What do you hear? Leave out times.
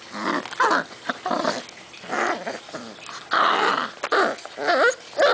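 Six-week-old basset hound puppies play-fighting: a rapid string of short growls, yips and whines.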